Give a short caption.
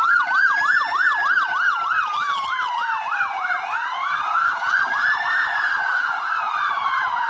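Sirens of fire engines and ambulances arriving on emergency.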